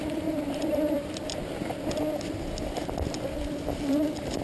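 A flying insect buzzing close to the microphone, a steady hum that wavers slightly in pitch. Two sharp clicks come about three seconds in and near the end.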